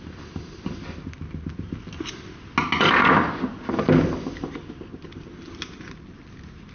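Hand tools handled on a wooden table: light metal clicks as long-nose pliers work a small metal fitting on a cord end, then, about two and a half seconds in, a sudden louder clatter of a screwdriver being put down on the wood, with a second knock a second later.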